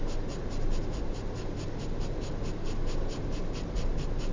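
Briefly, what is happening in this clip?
HB graphite pencil shading on drawing paper: steady, rapid back-and-forth scratching of short strokes, over a low steady hum.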